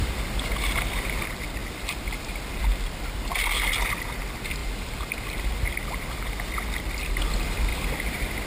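Kayak paddling: paddle blades dipping, water splashing and dripping, with a louder splash about three and a half seconds in, over a low rumble.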